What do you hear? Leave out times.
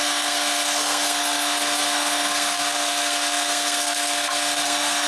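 Brush-tip felt marker rubbing and scratching across paper as an area is coloured in, over a steady hum.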